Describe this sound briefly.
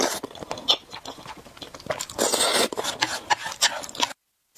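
Close-miked slurping and chewing of spicy instant noodles in thick, sticky sauce.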